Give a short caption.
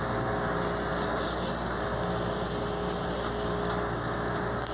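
Inside an electric commuter train car: a steady mechanical hum with a few steady low tones, from the train's running equipment.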